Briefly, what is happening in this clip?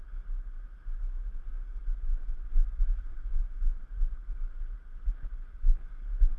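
Rushing river water as a steady hiss, under an uneven low rumble and repeated dull bumps from a canoe hull being pulled over bare rock.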